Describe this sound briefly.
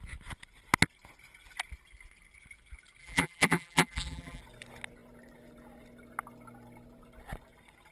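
Waterproof camera handled in and under aquarium water.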